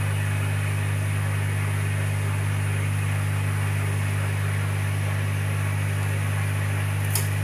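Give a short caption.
Steady low hum of running aquarium equipment, such as a pump or filter, over a faint hiss.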